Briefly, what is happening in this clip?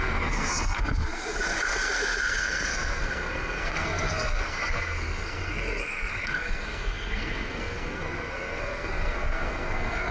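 Go-kart engine running at full tilt, its pitch rising and falling again and again as it speeds up and slows for the corners, over a heavy low rumble.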